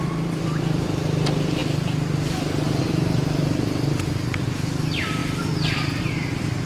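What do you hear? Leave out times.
Steady low engine hum, like a motor vehicle idling, with a few short high squealing calls that fall in pitch from young long-tailed macaques.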